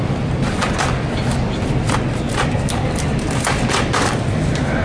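A plastic tub being handled on a metal store shelf: several light, irregular knocks and clicks over a steady low background hum.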